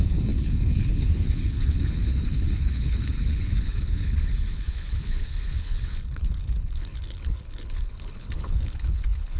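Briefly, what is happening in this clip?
Wind buffeting the microphone in a steady low rumble while a bicycle rolls along a gravel towpath.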